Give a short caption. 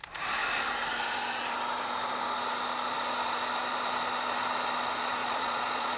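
A few light handling clicks.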